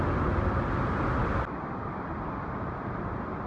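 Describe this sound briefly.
Steady rushing roar of Niagara's Horseshoe Falls, first heard from inside a tunnel that opens onto the falling water.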